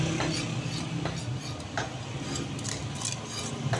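Steel knife cutting through fish flesh and striking a wooden chopping block: several sharp clicks and scrapes a second or so apart, over a steady low hum.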